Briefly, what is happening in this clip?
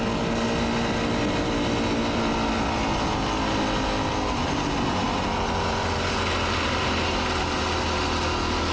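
Dirt bike's single-cylinder engine running under way on a gravel road, over a steady rush of noise.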